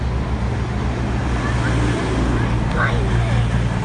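Steady low rumble of a rake of passenger coaches rolling away along the track, steel wheels on rail, pulled by a distant steam locomotive.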